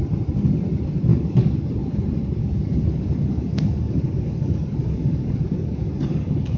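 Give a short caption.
Cabin noise of a Boeing 777 on its takeoff roll: a loud, steady, deep rumble from the jet engines at takeoff power and the wheels running on the runway. A few faint clicks and rattles come through it.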